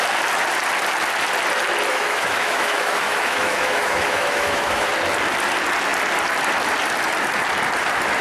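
Audience applause that starts suddenly and holds steady at a high level.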